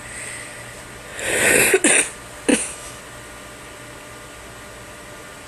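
A sleeping man making a throaty noise: a breathy rush about one and a half seconds in that peaks in a sharp burst, then a second short burst about half a second later.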